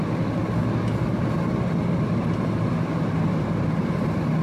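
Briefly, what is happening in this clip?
A car's engine and road noise, heard from inside the cabin while driving.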